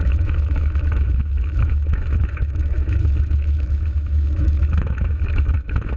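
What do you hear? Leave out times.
Steady low rumble of wind buffeting and trail vibration on a bike-mounted action camera as a mountain bike rolls along a dirt trail.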